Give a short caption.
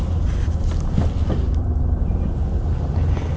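Light knocks and rustles of a fish and fishing gear being handled in a kayak, over a steady low rumble.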